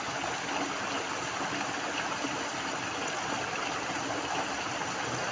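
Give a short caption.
Creek water running steadily, an even rushing hiss with no breaks.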